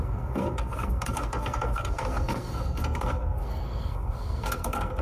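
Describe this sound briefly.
Irregular light clicks and taps of ring terminals and terminal nuts being fitted by hand onto a diesel heater's power posts.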